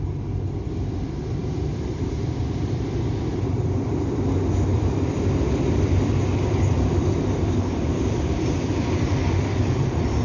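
Two Alsthom diesel-electric locomotives running past close by as they pull a passenger train into the station, a heavy low engine rumble that grows louder over the first half and stays loud as the train rolls along the platform.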